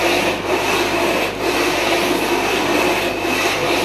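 Aluminium cylinder head of a GX200 Honda-clone engine being rubbed face-down over wet 120-grit wet-and-dry sandpaper in figure-eight strokes, shaving the head's gasket face flat. It is a steady, gritty scraping, with a few brief dips as the strokes change direction.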